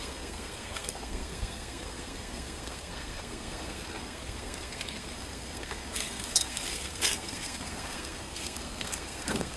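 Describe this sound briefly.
Shallow stream water running steadily over stones.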